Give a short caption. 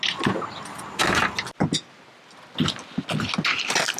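A French door with slatted blinds being opened.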